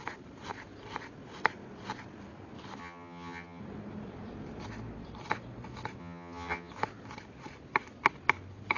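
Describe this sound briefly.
Kitchen knife chopping an onion on a wooden cutting board.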